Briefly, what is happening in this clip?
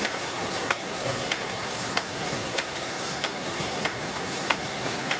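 Two-cylinder compound steam engine running steadily: a continuous hiss and mechanical clatter from the working rods and valve gear.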